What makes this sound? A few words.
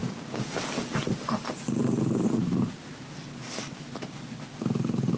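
dog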